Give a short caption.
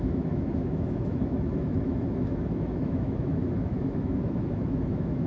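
Steady cabin noise of a Boeing 737-700 in flight, heard from a window seat over the wing: a low, even roar of airflow and its CFM56-7B turbofan engines, with a faint steady hum.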